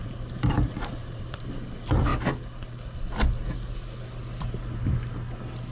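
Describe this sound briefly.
A kitchen knife cutting and scraping fat and skin off raw chicken thighs: irregular scrapes with scattered knocks and clatters.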